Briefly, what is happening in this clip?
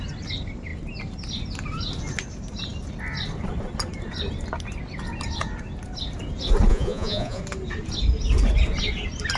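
A flock of house crows feeding, with busy, rapid chirping and calls throughout and a few louder harsh calls. A few dull thumps stand out.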